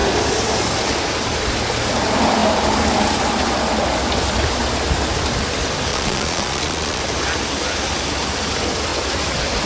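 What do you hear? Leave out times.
Wind buffeting the microphone.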